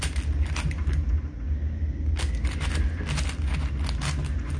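A Qiyi Wuque 4x4 speedcube being turned quickly during a solve: rapid, irregular plastic clicks and clacks as its layers snap round. The cube is new and still breaking in.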